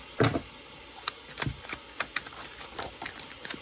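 Tarot deck handled by hand: a thump about half a second in, then a run of small clicks and flicks as cards are shuffled and drawn.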